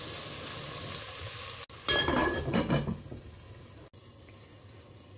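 Diced potato and brinjal sizzling as they fry in oil in a pot, a steady hiss that cuts off about two seconds in. Then a short clatter of kitchenware with a ringing clink, after which it goes quiet.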